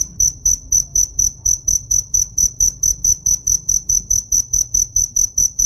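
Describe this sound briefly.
Cricket singing close by: a loud, high chirp repeated in rapid, even pulses.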